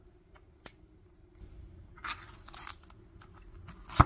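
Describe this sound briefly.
Paper pages of a small spiral-bound notebook being handled and turned.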